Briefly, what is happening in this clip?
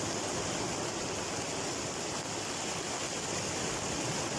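Sea waves breaking and washing in over a rocky shore: a steady, even wash of surf noise with no separate crashes standing out.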